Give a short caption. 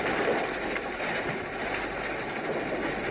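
Flying Scotsman, an LNER A3 Pacific steam locomotive, at work on an old reel-to-reel tape recording: a steady rush of steam and machinery noise with a few scattered knocks.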